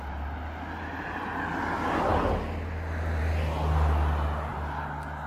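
Cars driving past close by on a sealed road, one after another, their engine and tyre noise swelling and fading, with the loudest passes about two and four seconds in.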